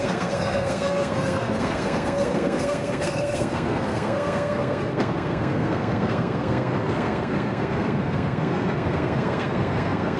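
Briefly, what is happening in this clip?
Chicago 'L' rapid-transit train running on the elevated track.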